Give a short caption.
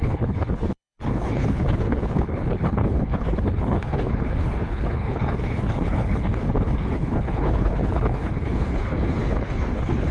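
Steady, heavy wind buffeting on a bike-mounted camera's microphone during road cycling at around 23–27 mph, mixed with road rumble.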